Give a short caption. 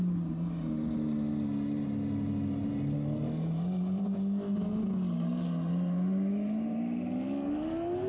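Lamborghini Aventador SV's V12, breathing through a Capristo straight-pipe exhaust, revving and accelerating hard, its pitch climbing and dropping in many repeated sweeps through the gears.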